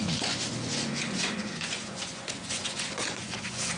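Handling of a paper greeting card: scattered rustles, light taps and clicks, over a faint steady low hum.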